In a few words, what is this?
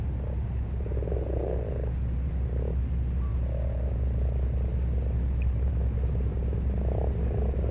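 frog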